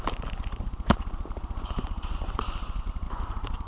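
Handling noise from a small helmet camera being held and adjusted by hand: a steady low rumble on the microphone with scattered small clicks and scrapes, and one sharp click about a second in.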